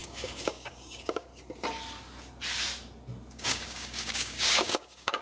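Tissue paper rubbed and wiped around a glossy black plate, two louder swishes about two and a half and four and a half seconds in. Small knocks and clicks come from the plate being handled, over a steady low hum.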